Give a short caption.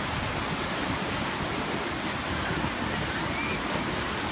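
Steady rushing of churning whitewater in the rock-lined channel of a river rapids raft ride.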